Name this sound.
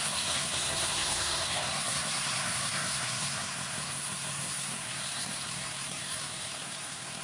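light aircraft engine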